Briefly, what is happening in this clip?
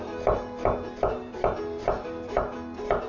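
Santoku knife chopping turnip into thin strips on a wooden cutting board.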